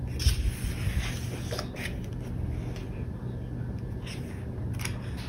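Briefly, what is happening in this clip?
Pages of a paperback photobook being turned by hand: several short, soft paper rustles and swishes as sheets slide and flip, over a faint steady hum.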